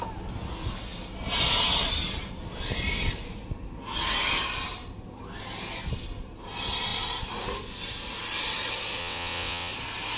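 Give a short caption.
Steam locomotives at low speed.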